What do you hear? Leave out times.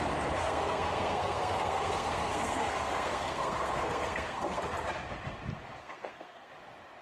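Alco WDM-3A diesel locomotive and its two coaches passing close by: low engine rumble and wheels running on the rails.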